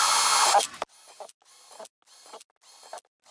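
Cordless drill running for about a second with a steady high whine as it bores a hole through the bottom of a thin plastic storage box, then cutting off suddenly.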